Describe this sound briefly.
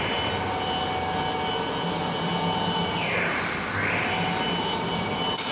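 CNC wood router's axis drive motors whining as the gantry travels.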